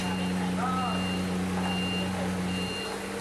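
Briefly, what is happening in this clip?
A CAT 50 forklift's engine running steadily.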